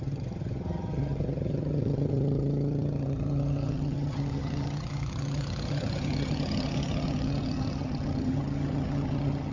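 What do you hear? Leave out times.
Riding through motorbike traffic on a city street.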